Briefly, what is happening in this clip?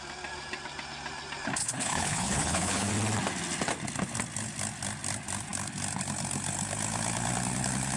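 An engine starting.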